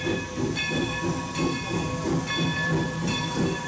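Steam locomotive New Hope & Ivyland #40, a 1925 Baldwin 2-6-2, approaching slowly with its bell ringing, a stroke about every 0.8 seconds. Steam hisses under it, with a quick steady chugging of about four beats a second.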